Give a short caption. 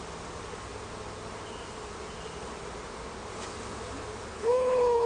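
Honeybees buzzing steadily around an opened hive as the colony boils out over the frames, which the keeper puts down to too much smoke.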